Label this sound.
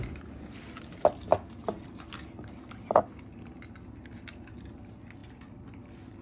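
cat food bowl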